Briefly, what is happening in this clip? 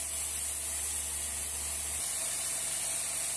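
Band sawmill running and sawing a trembesi (rain tree) slab: a steady machine noise with a constant high hiss over a low hum.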